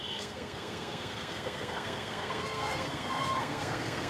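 Outdoor fair ambience: indistinct voices of people mixed with a steady background rumble of traffic, with a thin high tone that stops about half a second in.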